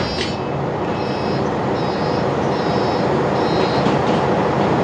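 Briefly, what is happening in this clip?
Mercedes-Benz Citaro O530G articulated city bus heard from inside the passenger cabin as it gets under way.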